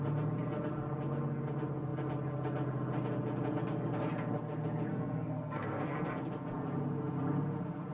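River assault boat engines running with a steady drone as the boat moves upriver and puts troops ashore.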